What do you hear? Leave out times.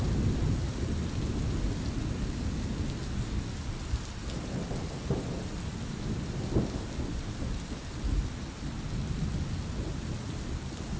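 Thunderstorm: thunder rumbling over steady rain.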